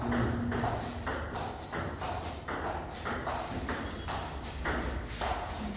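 Table tennis rally: the ball clicks off the bats and the table in a steady back-and-forth, about two to three hits a second.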